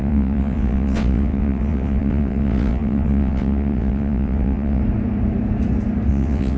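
A steady low machine hum with a few faint clicks.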